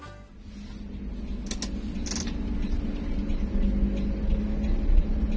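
Coach bus engine running, heard from inside the cabin as the bus rolls forward: a low rumble with a steady hum that grows louder. Two faint clicks come about one and a half seconds in, followed by a short hiss.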